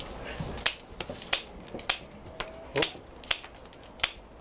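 Hand pruning shears snipping through wicker rods, about eight sharp clicks spaced half a second to a second apart, trimming the protruding ends of a woven wicker basket base.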